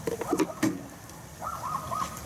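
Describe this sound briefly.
Wooden bee hive boxes knocking against the steel vat and each other as they are lowered into molten paraffin wax and gum rosin, with the hot wax sloshing and bubbling as moisture cooks out of the wood. Several sharp knocks stand over a steady low rumble.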